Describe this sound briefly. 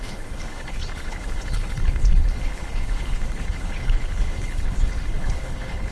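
Outdoor ambience: wind rumbling on the microphone.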